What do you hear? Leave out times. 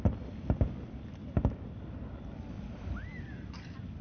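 Aerial fireworks shells bursting in a rapid, irregular string of sharp bangs over a continuous low rumble.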